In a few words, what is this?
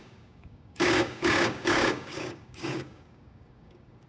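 power tool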